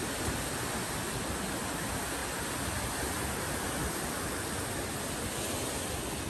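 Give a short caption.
Sea surf breaking and washing up the beach, a steady rush that swells a few times as waves come in, with wind rumbling on the microphone.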